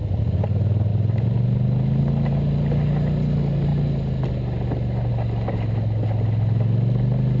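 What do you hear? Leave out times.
Four-wheeler ATV engine running up close, its pitch rising and falling in slow waves as the throttle opens and closes over a rough trail.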